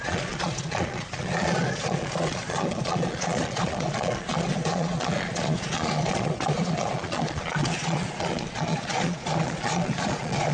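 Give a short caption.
A cow being milked by hand: rhythmic squirts of milk from the teats hitting the froth in a nearly full aluminium pot.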